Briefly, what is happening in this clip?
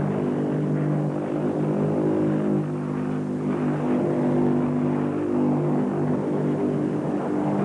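Convair XFY-1 Pogo's turboprop and contra-rotating propellers running steadily as the tail-sitter hangs nose-up on its props in a hover. It is a steady drone of several tones, with its pitch shifting slightly a few times.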